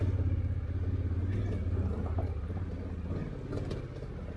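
Honda Africa Twin's parallel-twin engine pulling steadily under constant throttle as the motorcycle climbs a steep gravel track.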